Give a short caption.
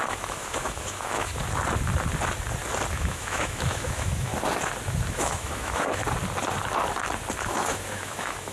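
A hiker's footsteps crunching on a dirt and loose-gravel trail at a steady walking pace.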